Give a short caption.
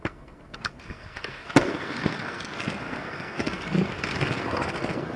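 Skateboard wheels rolling on rough pavement. A few light clicks come first.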